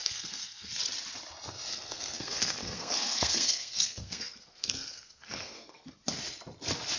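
Footsteps on loose limestone rubble and gravel, first with rustling through scrub, then as separate uneven crunching steps in the second half.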